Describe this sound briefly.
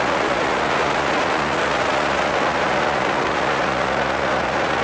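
Paramotor engine and propeller running steadily at cruise, with a steady pitched drone and a rush of airflow.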